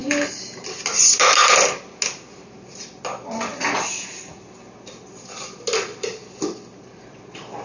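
Cups and dishes being handled in a kitchen: scattered clinks and knocks, with one loud rattling clatter lasting about half a second, a little under two seconds in.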